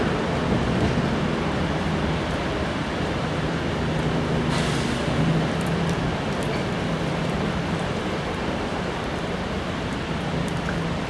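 Heavy rain falling steadily, with the low drone of a departing Class 221 Voyager diesel train's engines underneath, fading slightly as it pulls away. A brief hiss about five seconds in.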